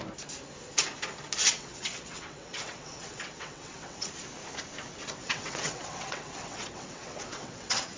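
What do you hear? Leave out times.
Scattered small clicks and knocks.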